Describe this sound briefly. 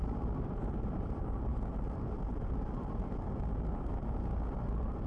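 Car driving at motorway speed, heard from inside the cabin: steady tyre, road and engine noise.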